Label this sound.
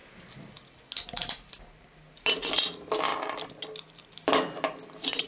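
hand tools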